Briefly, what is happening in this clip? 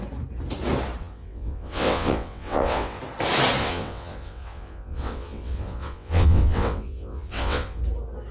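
Scattered door- and cupboard-like knocks and clunks with some rustling, as household things are handled.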